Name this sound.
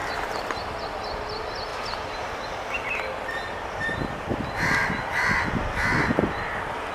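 crow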